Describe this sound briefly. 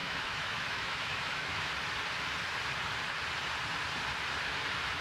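HO scale model freight train rolling past on sectional track: a steady, rain-like rushing clatter of many small wheels on the rails.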